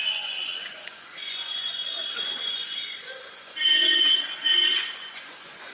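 A high-pitched steady tone, alarm- or whistle-like, sounds in several stretches: a faint one at the start, another through the middle, then two louder short blasts about three and a half and four and a half seconds in.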